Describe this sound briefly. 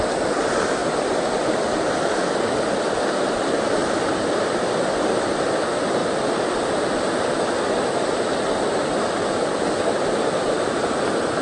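Shallow, stony river running steadily over rocks and riffles.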